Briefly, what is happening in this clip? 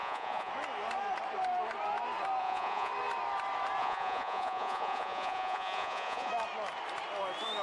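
Large football stadium crowd: many voices talking and shouting at once, loud and steady.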